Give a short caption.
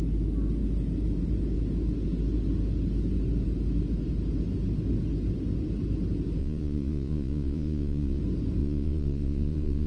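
Steady low rumble of an airliner's engines and rushing air, heard inside the passenger cabin on the descent to land.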